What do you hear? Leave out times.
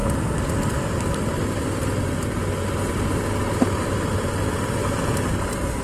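Motorcycle engine running steadily at low speed while riding a gravel track, with a steady rushing noise from the tyres and air over it.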